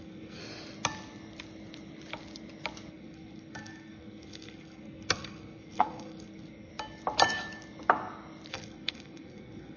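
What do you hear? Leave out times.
Metal spoon and wooden chopsticks clicking and scraping against a ceramic bowl while stirring instant noodles into thick black bean sauce, with soft wet sounds from the sauced noodles.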